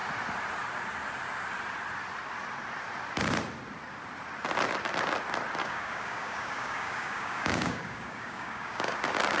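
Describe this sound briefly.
Aerial firework shells bursting.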